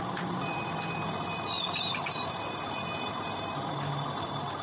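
Metal lathe running, spinning a spoked motorcycle wheel mounted by its hub, with a steady mechanical whir and a thin high whine. A few short squeaks come about two seconds in.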